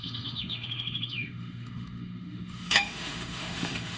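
A songbird singing a fast trill of repeated high notes that steps down to a lower trill and ends on a falling note. About three seconds in comes a single sharp snap, the loudest sound, followed by a soft hiss, over a low steady hum.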